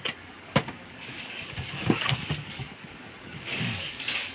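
Gloved hands rummaging through a plastic bin: several sharp knocks and clatters of plastic against plastic, the loudest about half a second in, with rustling paper in between.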